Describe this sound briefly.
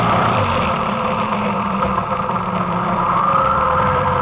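Motorcycle engine running under way on a winding road.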